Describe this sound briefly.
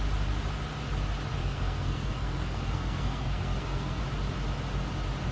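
Late 30-series Toyota Celsior's 4.3-litre V8 idling steadily, its sound sitting low.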